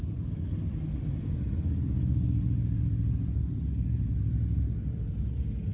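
Motorcycles and cars passing slowly in a steady stream of traffic, their engines making a low, steady sound that grows louder about one and a half seconds in as the bikes draw nearer.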